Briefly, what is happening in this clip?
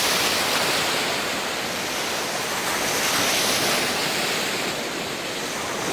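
Wake waves from a passing superyacht washing onto the river bank.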